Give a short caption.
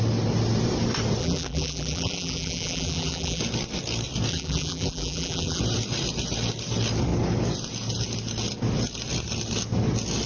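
Stick (shielded metal arc) welding: the electrode's arc crackles and sizzles steadily against the metal, over a steady low hum.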